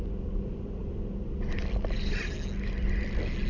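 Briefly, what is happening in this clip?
Wind rumbling on the microphone over a steady low hum.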